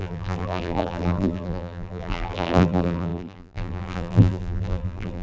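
Wind buffeting the microphone and water slapping against the hull of a small aluminium boat, with a couple of sharp knocks, one about halfway and a louder one about three quarters of the way through.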